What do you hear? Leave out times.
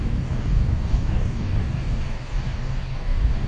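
ATR 72-600's twin Pratt & Whitney PW127 turboprop engines running as the aircraft taxis for departure, over a steady low rumble.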